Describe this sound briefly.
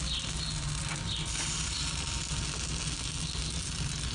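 Sausages and meat sizzling as they turn on a small rotisserie over hot charcoal and wood embers. A steady hiss runs throughout, broken by scattered crackles.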